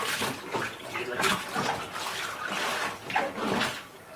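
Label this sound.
water splashing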